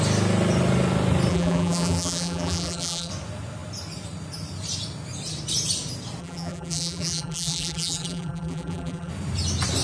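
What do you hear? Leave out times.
A low engine hum that swells and fades a few times, with short high-pitched chirps scattered through.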